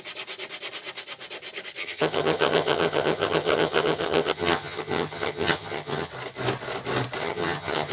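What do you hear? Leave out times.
Abrasive scraping and rubbing as an old club hammer's wooden handle and steel head are sanded and filed.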